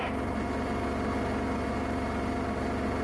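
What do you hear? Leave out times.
Samsung Eco Bubble front-loading washing machine in its spin stage, the drum turning at speed with a steady hum and whine.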